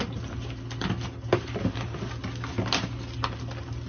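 Irregular knocks and light clatter of items being handled and packed into a cardboard box, over a steady low hum.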